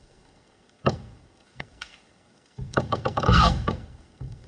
Lithuania, Utena, tree that speaks
another tree in wind that loudly proclaims its rights